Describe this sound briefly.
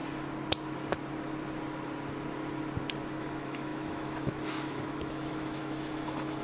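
Steady hum of kitchen machinery, like a running fan, holding two low tones. A few sharp clicks and taps come from utensils being handled at the grill.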